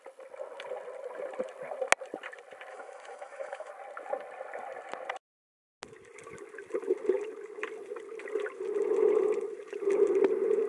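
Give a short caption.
Muffled water sloshing and gurgling around an underwater camera, with scattered small clicks.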